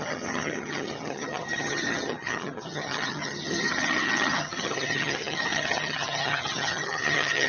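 Military helicopter running close by on the ground, rotors turning: dense, continuous engine and rotor noise with a steady high turbine whine over it.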